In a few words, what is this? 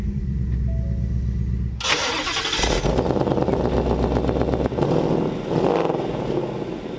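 car engine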